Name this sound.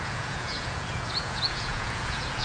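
bird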